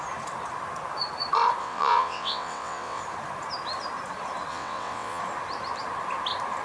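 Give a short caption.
Crow cawing, faintly.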